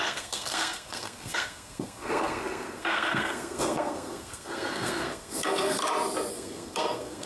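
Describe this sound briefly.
Steel wrenches clinking and clattering as they are handled and fitted to a nut on a metal rail: many sharp metallic clicks and knocks, some briefly ringing. A thin stamped wrench knocks against the nut as it slips off.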